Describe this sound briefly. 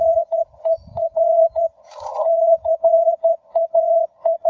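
Morse code from a Xiegu G90 HF transceiver on the 20 m CW band: a single steady tone keyed on and off in quick dots and dashes, with short bursts of filtered band hiss in the longer gaps.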